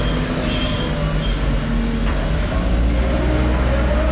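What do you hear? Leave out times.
Heavy construction vehicle's diesel engine running steadily, its pitch drifting slightly under load.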